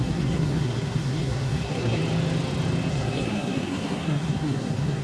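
A motor vehicle's engine idling with a steady low hum. A faint high whine joins in for about two seconds in the middle.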